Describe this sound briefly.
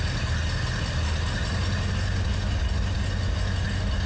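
Buick Electra V8 running through a Flowtech-muffled exhaust.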